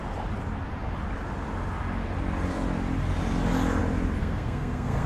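Street traffic: a steady low rumble of vehicles, with one vehicle's engine passing close by, loudest about four seconds in.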